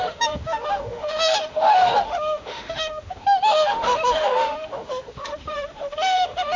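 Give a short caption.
A flock of swans calling continuously, many overlapping honking calls. A few low thumps.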